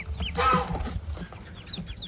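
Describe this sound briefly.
Newly hatched Pekin ducklings peeping in the nest, mixed with repeated short clucking calls.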